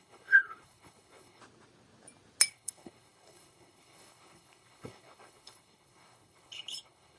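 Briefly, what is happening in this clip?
A young puppy giving a few short, high squeaks.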